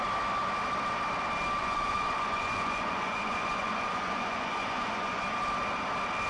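Jet engines running steadily: a constant whine over a broad rushing noise, with no change in pitch or level.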